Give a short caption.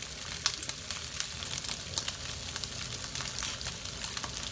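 Whole shell-on shrimp sizzling in hot oil with garlic in a nonstick frying pan, with a few knocks of a slotted spatula against the pan as they are turned.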